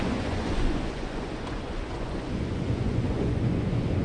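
Ocean surf surging steadily through a rocky shoreline channel, with some wind rumbling on the microphone.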